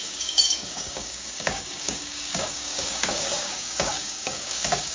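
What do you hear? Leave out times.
Onions, peppers and olives sizzling in oil in a caldero while a metal spoon stirs and scrapes them around the pot.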